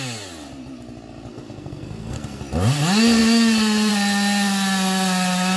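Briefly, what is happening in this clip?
Husqvarna 560 XP two-stroke chainsaw with an Oregon .325 ripping chain, running at full throttle and cutting wood, its pitch sagging and recovering as the chain takes load.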